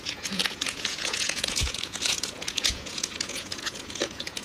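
Plastic chocolate-bar wrapper crinkling as it is handled and pulled at, a dense crackle that thins out near the end.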